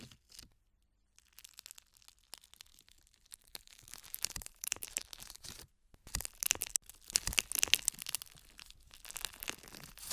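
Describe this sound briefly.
Close-miked ASMR trigger sounds: dense, irregular crackling and scratching right at the microphone, with a few brief pauses.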